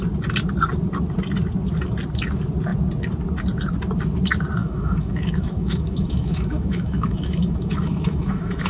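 Close-miked chewing of a soft baked chicken drumstick, with many small mouth clicks throughout over a steady low background hum.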